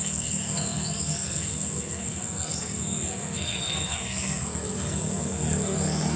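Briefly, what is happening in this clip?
Steady high-pitched insect chorus.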